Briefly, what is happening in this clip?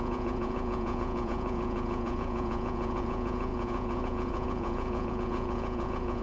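Perkins 4.236 four-cylinder diesel in a JCB 1400B backhoe idling steadily after a cold start in freezing weather.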